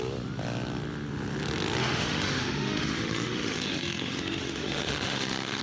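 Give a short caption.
Several pit bike engines racing together. The overlapping engine notes rise and fall in pitch as the riders work the throttle through the track.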